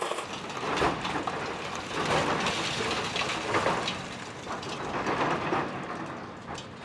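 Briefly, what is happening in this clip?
Demolition excavator tearing apart a brick and concrete wall: masonry cracking and crumbling, with bricks and rubble clattering down in surges.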